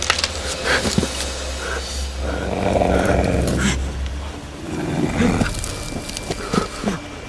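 An animal growling in short bouts over a low steady rumble, with scattered short clicks.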